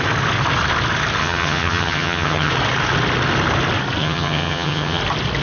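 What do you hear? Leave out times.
Busy street traffic: vehicle engines running steadily under a continuous noise.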